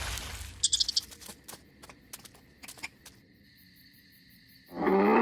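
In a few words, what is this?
owl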